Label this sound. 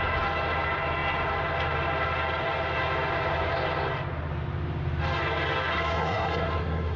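train horn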